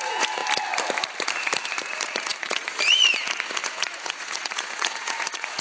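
Audience applauding with scattered voices calling out; the loudest is a single high cry that rises and falls about three seconds in.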